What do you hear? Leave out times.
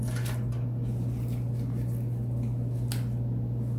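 A steady low hum, with faint rustles and soft taps of handling as a cloth cap is picked up and put on.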